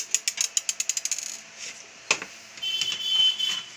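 Sheet-metal top cover of a Dahua DVR being worked loose and slid off. First a quick run of light metallic clicks that speeds up, then one sharp click, then a metal-on-metal scrape of about a second with a high ringing squeal.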